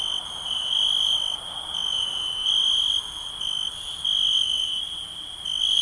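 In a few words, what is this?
cricket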